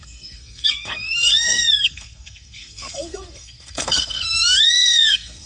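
Perched raptor giving two loud, drawn-out screams, each rising then falling in pitch, with a softer, lower call between them.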